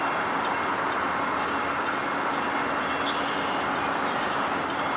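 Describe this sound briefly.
Steady engine and machinery noise of a Great Lakes freighter under way, an unbroken rumbling hiss with a faint steady hum.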